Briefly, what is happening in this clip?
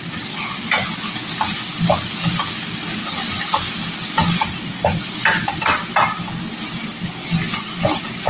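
Stir-fried chicken sizzling in a frying pan while a wooden spatula stirs and scrapes through it, knocking against the pan in quick, irregular clacks.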